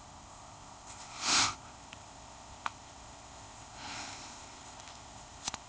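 A person's short, sharp breath through the nose, a sniff, about one and a half seconds in, with a softer breath around four seconds, over a faint steady hiss. A few faint sharp clicks come just before the three-second mark and near the end.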